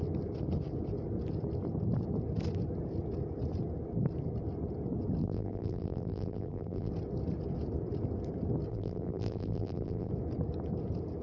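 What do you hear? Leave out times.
Steady low rumble of a car's engine and tyres on asphalt, heard from inside the moving car, with faint scattered ticks.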